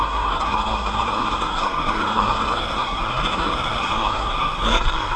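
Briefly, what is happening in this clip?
Dirt bike engine running steadily under way.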